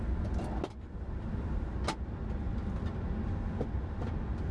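Steady low rumble of an Airbus A340-300 taxiing onto the runway, with its four CFM56 engines near idle. A sharp click just under a second in and another about two seconds in.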